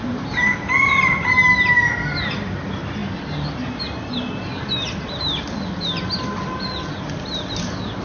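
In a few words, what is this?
rooster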